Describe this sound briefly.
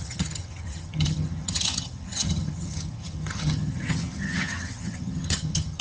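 Dead turf being cut and torn out by hand with a small kitchen paring knife.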